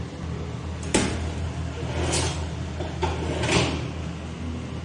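Cooking-handling sounds at a non-stick pan on a gas stove: a sharp knock about a second in, then a few short scraping rasps, over a steady low hum.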